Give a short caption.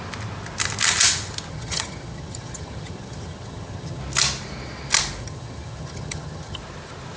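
Plastic clicks of a 3x3 Rubik's cube's layers being turned by hand.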